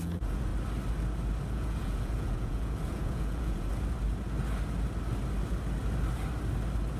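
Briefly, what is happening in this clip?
Mercedes-Benz car driving, heard from inside the cabin.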